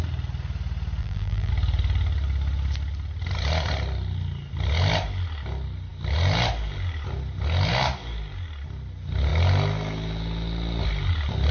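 Maserati Ghibli S twin-turbo V6 heard at the tailpipes through a resonator-delete exhaust with its variable exhaust valves open. It runs steadily for about four seconds, then is revved in a series of quick throttle blips, about six, the one around nine and a half seconds in held a little longer before the revs fall away.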